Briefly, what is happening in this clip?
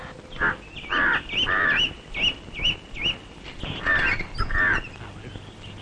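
Birds calling.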